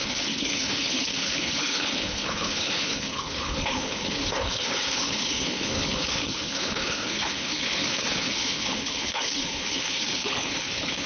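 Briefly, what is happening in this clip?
Hamburger patties sizzling over flaring charcoal on a small kettle grill, a steady hiss broken by occasional sharp clicks and pops.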